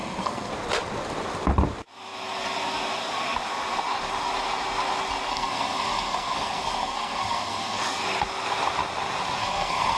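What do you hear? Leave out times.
Plastic clicks and knocks of a Metabo cordless drill's battery pack being handled and swapped, over a steady hiss of heavy rain.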